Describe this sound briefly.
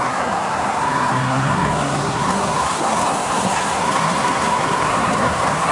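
Cars driving slowly past on a snow-packed city street in deep cold, about −10 °F, their tyres rolling over the cold snow, with a low engine hum coming and going. Beneath them runs a steady high hum of downtown traffic and ambience.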